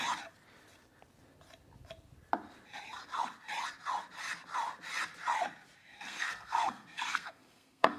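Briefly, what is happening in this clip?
Metal hand plane cutting a small chamfer along the edge of a maple box lid.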